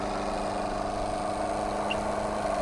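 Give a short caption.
Martin Baylis twin-cylinder model marine steam engine running steadily on about 30 psi of steam, with an even hum that does not change in speed.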